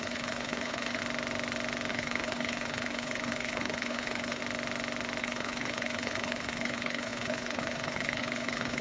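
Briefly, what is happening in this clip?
Film projector running with a steady mechanical whir and rapid clatter.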